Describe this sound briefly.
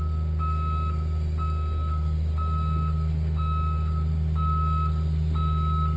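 A vehicle's reversing alarm beeping at an even, steady pace, over the steady low hum of a truck engine running.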